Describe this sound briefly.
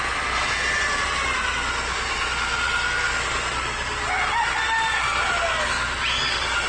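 Electric rotary polisher with a wool pad buffing rubbing compound on a car's paint; the motor's whine wavers in pitch as the pad is pressed and moved on the panel.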